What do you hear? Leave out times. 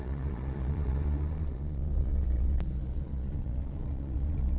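Car driving along, heard from inside the cabin: a steady low engine and road rumble with tyre noise.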